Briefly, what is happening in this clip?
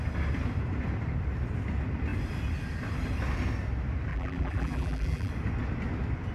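Freight train of boxcars rolling past at steady speed: a constant low rumble of steel wheels on the rails.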